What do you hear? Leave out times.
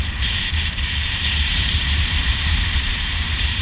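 Rushing air buffeting a camera microphone as a miniwing flies.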